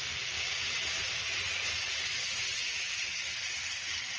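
Battery-powered Tomy Streamlining Thomas toy train running fast on plastic track while hauling a long load of coaches: a steady, noisy whirr of its motor, gears and wheels.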